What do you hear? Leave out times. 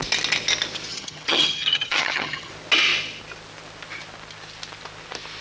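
Dice rattled in a small dice cup and cast onto a marble tabletop.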